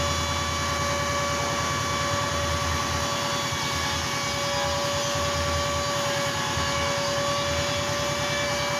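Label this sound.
CNC router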